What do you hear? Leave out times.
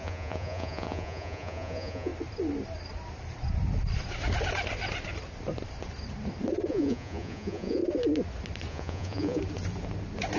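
Homer pigeons cooing repeatedly in a loft, low pulsing coos one after another, with a few short bursts of rustling noise in between.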